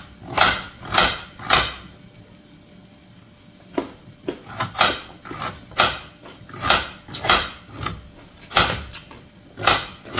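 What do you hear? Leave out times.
Kitchen knife cutting carrots on a wooden cutting board.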